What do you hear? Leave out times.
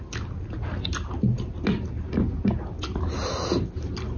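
A person chewing and biting food, with repeated crunches and wet mouth clicks.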